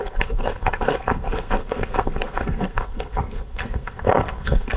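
Close-miked chewing and biting of a falafel waffle topped with spicy lamb and feta: a run of small crunches and mouth clicks, with one louder crunch about four seconds in.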